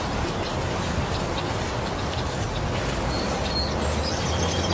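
Heavy rain falling steadily on leaves. A small bird chirps briefly a little over halfway through, then gives a quick run of high repeated notes near the end.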